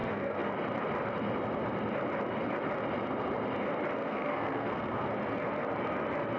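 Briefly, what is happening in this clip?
Steady, loud rumble of a train at a station, even throughout with no starts or stops.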